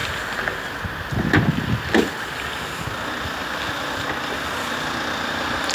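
BMW X6 driver's door being opened: the handle pulled and the latch releasing, two sharp clunks about half a second apart, the second the louder.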